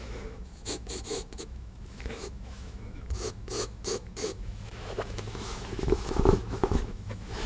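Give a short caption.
Pencil sketching on a spiral-bound sketchbook held close to the microphone.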